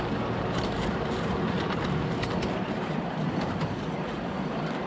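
Ride-on miniature train running along its track: steady running noise with occasional sharp clicks from the wheels.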